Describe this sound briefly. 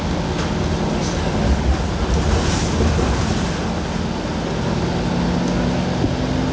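City bus running along the road, heard from on board: a steady engine drone with road and tyre noise.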